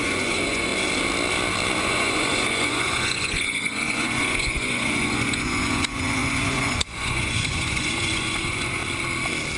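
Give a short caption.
Flat-track racing motorcycle's engine heard close up from on board, repeatedly revving up on the straights and easing off into the turns.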